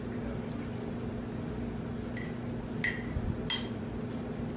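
A metal spoon clinks against a plate three times, the two clearest about two and a half and three and a half seconds in, each with a short ring, over a steady low hum.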